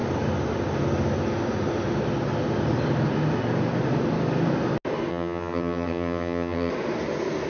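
Steady background hum and hiss, with a momentary dropout about four and a half seconds in where the footage is cut.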